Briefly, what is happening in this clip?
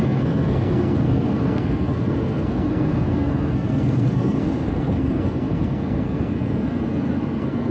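Steady road and engine noise of a moving vehicle, heard from inside its cabin: a low rumble of tyres and engine with faint held engine tones.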